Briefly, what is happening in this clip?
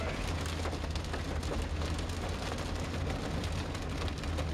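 Dime- to nickel-size hail and heavy rain pelting a car's roof and windshield, heard from inside the cabin as a dense, steady clatter of countless small impacts. A steady low rumble runs underneath.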